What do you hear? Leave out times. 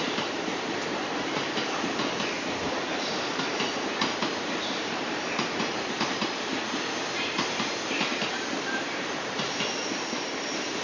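Electric passenger train running on the tracks, a steady rumble with wheels clicking over rail joints.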